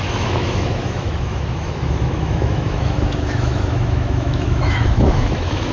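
A vehicle engine running steadily with a low hum, with a few short noises at the start and again about five seconds in.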